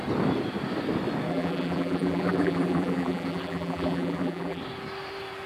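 Boeing 747-400F's four jet engines running loud as the freighter rolls out after landing, a broad rumble that slowly fades. About four and a half seconds in it gives way to a quieter, steady engine sound with a steady whine as the aircraft taxis.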